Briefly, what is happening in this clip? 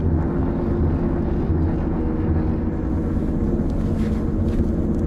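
A steady low rumble with a constant hum, like a car running on the road, even in level throughout.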